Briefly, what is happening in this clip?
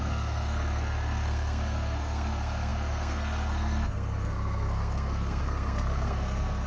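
Swaraj 744 FE tractor's diesel engine running steadily under load as the tractor drives through deep mud.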